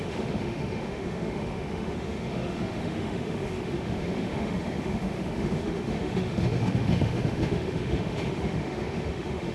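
Rumble and wheel clatter of the Kashi Mahakal Express's coaches running close alongside on the adjacent track, with a few sharper clacks about six to eight seconds in.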